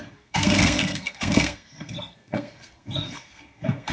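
Sewing machine stitching a pocket onto a shirt in short bursts, stopping and starting several times. The longest and loudest run comes about half a second in.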